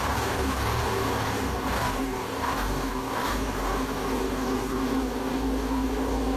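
Nissan RF10 V10 diesel marine engine running steadily in a boat's engine room, with three short rushing surges about one and a half, two and a half and three seconds in.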